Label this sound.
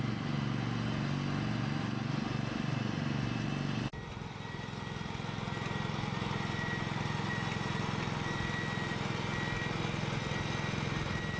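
beach cleaner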